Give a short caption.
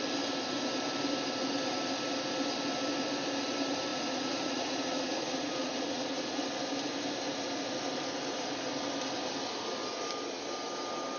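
DIY fluid-bed coffee roaster's hot-air blower running steadily, churning 300 g of beans in the glass chamber, with a few faint pops among the noise: first crack, showing the beans have reached that stage of the roast.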